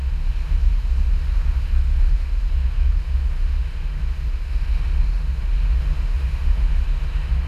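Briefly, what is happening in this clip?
Wind buffeting the microphone in a steady, gusting low rumble, with surf breaking under the pier as a fainter wash.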